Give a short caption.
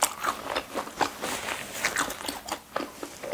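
Close-miked crunching and chewing of a crispy fried mozzarella corn dog: repeated crisp bites into the fried coating with chewing in between, the sharpest crunches coming a few times rather than evenly.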